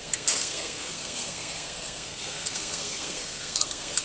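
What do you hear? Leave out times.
Metal spanner clinking and clicking against the steel bolts and stainless-steel plates of a tray denester as a bracket is loosened and adjusted: a scattering of short sharp clinks over steady background noise.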